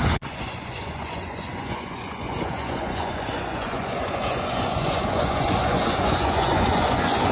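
Vishal 435 combine harvester's engine running steadily, slowly growing louder. The sound cuts out for an instant about half a second in.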